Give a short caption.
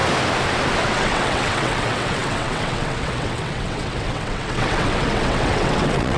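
Small ocean waves breaking between rocks and washing up a sandy beach, the surf swelling and ebbing in several surges.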